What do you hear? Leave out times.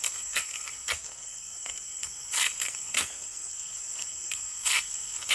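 Insects keep up a steady high-pitched drone.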